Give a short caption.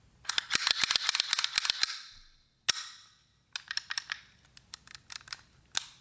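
A Makarov pistol's steel mechanism being worked by hand, giving sharp metallic clicks and clacks. A quick flurry of clicks comes first.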